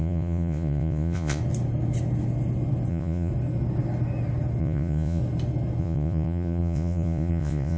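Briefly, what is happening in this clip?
A steady low hum, with faint scattered clicks of metal tweezers setting small pins into a padlock core as it is put back together.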